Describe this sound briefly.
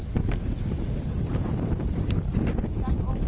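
Wind buffeting the camera microphone: a loud, steady low rumble, with a few faint knocks.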